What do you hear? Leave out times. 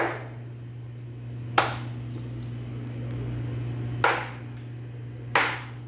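Meat cleaver chopping raw chicken on a plastic cutting board.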